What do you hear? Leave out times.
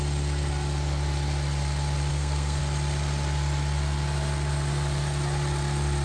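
Motorboat engine running at a steady speed, a low, even drone that holds the same pitch throughout.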